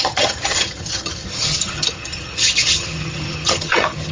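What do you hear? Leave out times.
Metal measuring spoons clinking and a plastic salt tub and its lid knocking as they are handled and set down on a plastic cutting board.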